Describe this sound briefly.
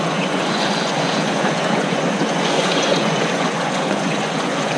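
Steady sound of shallow water running over rocks, close to the microphone.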